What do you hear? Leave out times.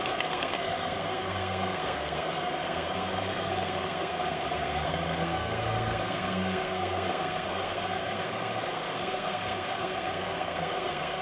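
Steady hiss of background noise with a faint whir beneath it, unchanging throughout.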